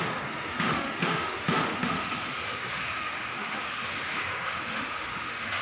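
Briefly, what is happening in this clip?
Steady noise of an open steel-framing construction site above city traffic.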